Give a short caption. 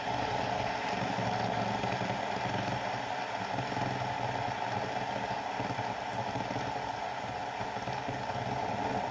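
Fidget spinner whirring as it spins balanced on a bottle top, a steady mechanical hum that slowly fades as the spin winds down.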